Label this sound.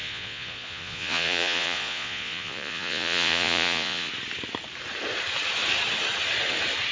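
waves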